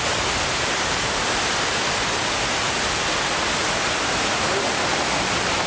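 Man-made waterfall cascading down a stepped rock face: a steady rush of falling water that does not let up.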